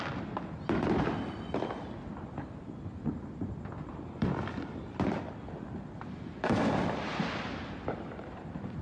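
Fireworks and firecrackers going off: scattered sharp bangs that echo away, a quick cluster about half a second in, single bangs near the middle, and the loudest about six and a half seconds in, with smaller pops between.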